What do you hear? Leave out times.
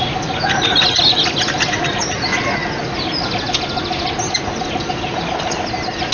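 Outdoor birdsong: scattered chirps and short calls from birds, with sharp clicks here and there, often in quick pairs or threes, over a steady faint hum.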